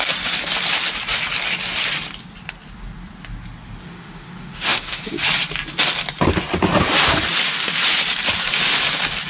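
Plastic packaging bag and bubble wrap crinkling and rustling in the hands as shower fixture parts are unwrapped. The crinkling stops for a couple of seconds about two seconds in, then resumes with some sharper crackles.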